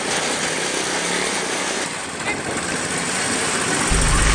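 Homemade car powered by a secondhand Chinese motorcycle engine running as it drives with passengers aboard, heard under a steady hiss. A louder low rumble comes in near the end.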